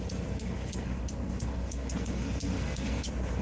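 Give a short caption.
EMD GP9 diesel-electric locomotive with its 16-cylinder two-stroke EMD 567 engine, hauling passenger cars and approaching at speed.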